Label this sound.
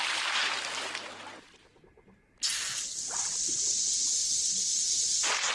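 whoosh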